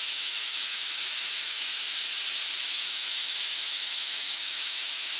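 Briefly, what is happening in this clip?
Chicken pieces sizzling steadily in hot oil in a pan: an even, unbroken frying hiss.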